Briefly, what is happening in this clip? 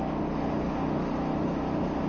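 Portable gasoline generator engine running at a steady, even speed.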